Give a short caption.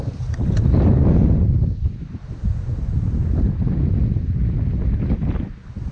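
Wind buffeting the microphone: a loud low rumble that swells and fades in gusts, with a few light clicks.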